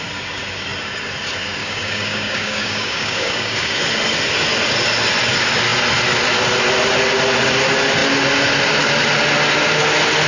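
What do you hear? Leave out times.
EN57-series electric multiple unit accelerating past: traction motors whine, climbing in pitch, over wheel-and-rail rumble.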